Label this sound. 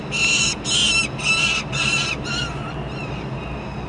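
peregrine falcon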